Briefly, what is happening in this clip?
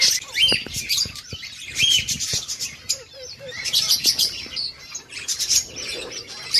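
Lovebirds in an aviary, peach-faced lovebirds among them, chirping and chattering. Many rapid high chirps overlap, with hardly a break.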